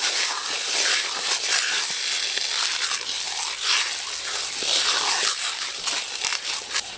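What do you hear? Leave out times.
A slab of raw pork belly sizzling loudly as it hits a hot carbon-steel wok, starting suddenly.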